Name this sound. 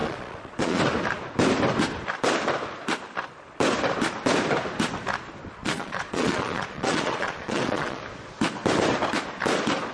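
fireworks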